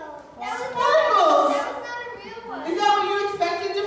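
Several children's voices exclaiming and chattering over one another, high-pitched, rising to a peak about a second in and again near the end.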